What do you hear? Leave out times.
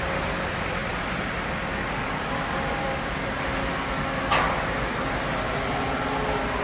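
Gottwald HMC 5506 mobile harbour crane running steadily as it hoists and slews a ship's hatch cover.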